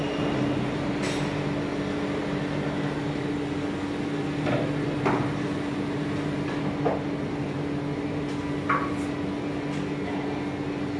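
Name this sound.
machine hum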